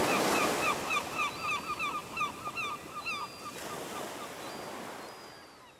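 Beach ambience: a wash of surf with a flock of birds calling rapidly over it, fading out to silence near the end.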